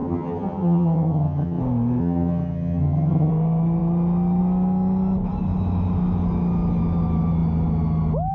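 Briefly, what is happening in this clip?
Drift car's engine under hard use: a quick rev that drops away.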